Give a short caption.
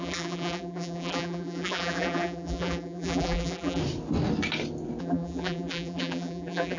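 Wire whisk clicking against a plastic mixing bowl as a liquid mixture is whisked by hand.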